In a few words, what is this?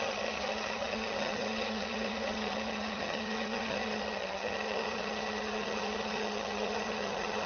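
hand blender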